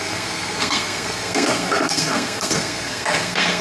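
Iron wok and gas stove: six or so sharp, separate metallic clicks and knocks, spaced unevenly, as the wok is set on the burner grate and the burner is lit.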